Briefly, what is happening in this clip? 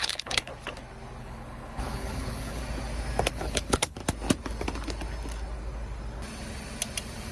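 Brittle objects cracking and crunching under a car's tyres: many sharp cracks and crackles, some in dense clusters, over a low steady rumble.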